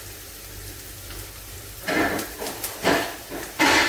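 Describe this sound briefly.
Onions frying in a pan on a gas hob, a faint steady sizzle.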